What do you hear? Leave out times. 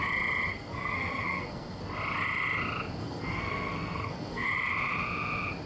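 A chorus of frogs calling without pause.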